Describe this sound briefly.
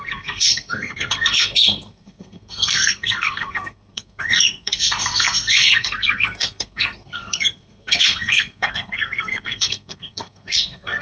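Pair of budgerigars chattering: a fast, continuous run of short chirps and warbles.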